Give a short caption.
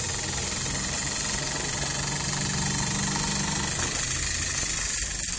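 Gakken electromagnet engine model, a small battery-driven Froment-type motor, running.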